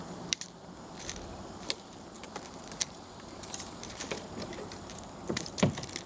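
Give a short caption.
Scattered metallic clicks and clinks of needle-nose pliers and a crankbait's treble hooks as the lure is worked out of a bass's mouth.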